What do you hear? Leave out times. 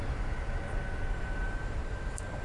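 Steady low rumble of road traffic on a bridge overhead.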